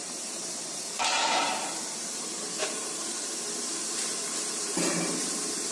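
Aluminium pot lid clanking onto a cast-iron pan: one loud metallic clank with a short ring about one and a half seconds in, a light tick, then a second, duller clank near the end.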